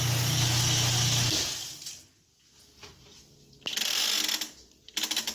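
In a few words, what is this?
washing machine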